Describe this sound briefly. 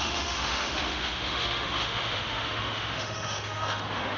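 Douglas A-1 Skyraider's Wright R-3350 radial engine droning steadily as the plane flies past overhead.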